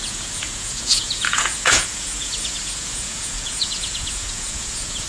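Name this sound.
outdoor ambience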